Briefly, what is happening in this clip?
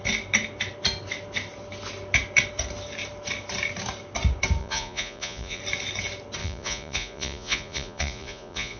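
Metal wire whisk beating egg yolks and sugar in a glass bowl, its wires rapidly clicking and scraping against the glass. A few separate taps come first.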